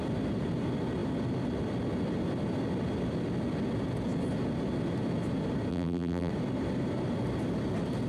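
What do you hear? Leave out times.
Steady cabin noise of a jet airliner at cruise: a constant, even roar of engines and airflow, heaviest in the low end.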